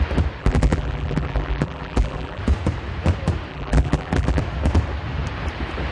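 Aerial fireworks display going off in a rapid, continuous barrage: sharp bangs and crackling pops, several a second, over a constant low rumble.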